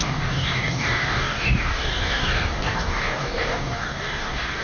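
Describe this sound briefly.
A large flock of crows calling overhead, many short calls overlapping in a continuous chatter.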